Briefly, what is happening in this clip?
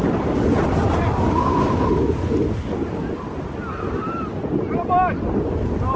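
Wind buffeting the microphone, a loud steady rumble.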